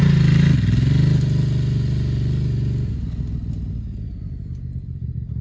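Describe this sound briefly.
Adventure motorcycle's engine revving under load.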